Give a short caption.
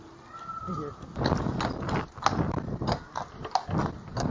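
Low wind rumble on a moving microphone with scattered knocks and bumps, heard while riding electric scooters over paved paths.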